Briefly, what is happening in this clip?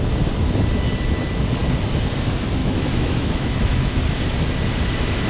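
Steady wind rushing over the microphone of a pole-held camera while parasailing, a constant low rumbling buffet with no pauses.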